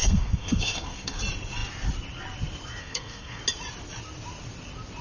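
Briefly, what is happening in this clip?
Metal spatula scraping cooked vegetables out of a hot metal frying pan into a steel bowl.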